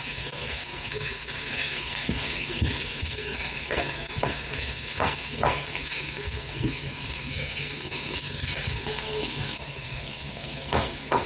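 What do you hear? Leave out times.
Chicken and vegetable stir-fry sizzling in a nonstick frying pan, with a wooden spatula knocking and scraping against the pan at irregular moments as the food is stirred.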